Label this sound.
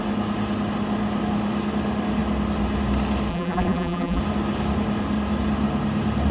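hum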